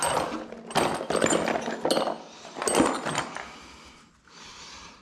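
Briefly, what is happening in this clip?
Rustling of a cloth drop sheet with scattered clicks and knocks as tools and a tap cartridge are picked up off it.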